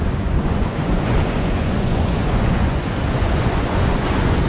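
Sea surf washing in as a steady rush, with wind buffeting the microphone and adding a low rumble.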